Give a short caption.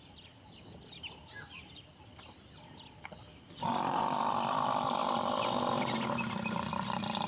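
African buffalo bellowing.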